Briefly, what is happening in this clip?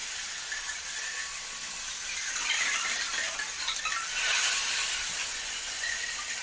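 Wooden 'stream and water' percussion shaker being tilted, its filling running across the inside in a continuous hiss that imitates a babbling stream. The hiss swells and fades.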